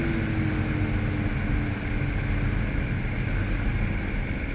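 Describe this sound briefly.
Rans S12 ultralight's engine and propeller running at reduced power, heard inside the open cockpit with steady wind noise, during the landing approach, touchdown and rollout.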